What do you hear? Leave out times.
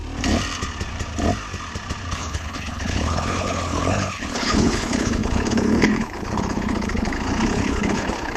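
Enduro dirt bike engine running under load, revving up and down as the throttle is worked.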